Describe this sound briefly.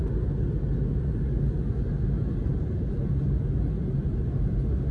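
Steady low rumble of an airliner's engines and airflow, heard from inside the cabin on the approach to landing.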